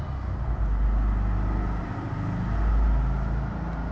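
A steady low rumble that swells about three seconds in.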